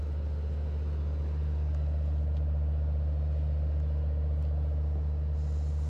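A large engine idling: a steady, unchanging low drone.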